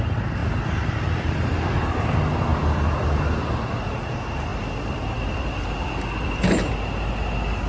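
Cars and a motorbike passing on a highway, a steady noise of tyres and engines that swells and eases as vehicles go by, with a steady thin high-pitched tone behind it. A short sharp click about six and a half seconds in.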